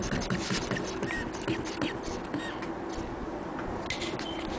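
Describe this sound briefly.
Willcox & Gibbs hand-crank chain-stitch sewing machine stitching denim.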